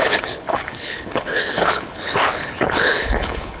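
Footsteps scuffing and crunching on a rocky trail, a string of irregular steps.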